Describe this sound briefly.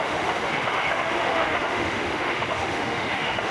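Container wagons of a long freight train rolling past at speed, their wheels clicking over rail joints, with a thin high wheel squeal.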